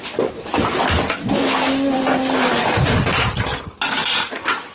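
Plastic packaging crinkling and hard plastic toy parts clattering and knocking as a toy tower is unpacked and handled. A short, steady hum-like vocal tone starts about one and a half seconds in.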